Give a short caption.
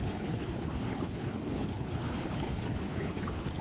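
Steady rush of a river's current around wading legs, with low wind rumble on the microphone.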